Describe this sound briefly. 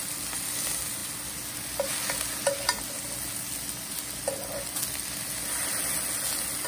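Lemon slices sizzling in hot olive oil in a cast-iron skillet as they char. A few clicks of metal tongs against the pan are heard as the slices are turned.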